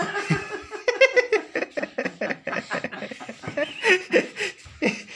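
Laughter and excited voices, a young child's among them, in short broken bursts.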